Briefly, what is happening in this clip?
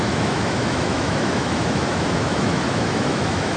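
Shallow river water rushing steadily over a rocky bed.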